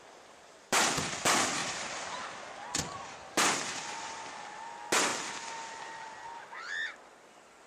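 Aerial fireworks shells bursting overhead: five bangs over about four seconds, one of them weaker, each followed by a long echo that fades away.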